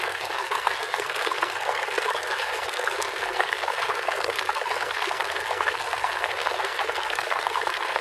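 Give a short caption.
Water running and trickling steadily, with many small splashes throughout.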